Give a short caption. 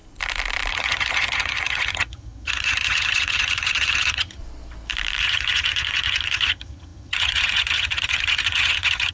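Mode65 aluminium mechanical keyboard with lubed Gazzew Boba U4T tactile switches and GMK keycaps being typed on fast. The keystrokes come in dense runs broken by short pauses.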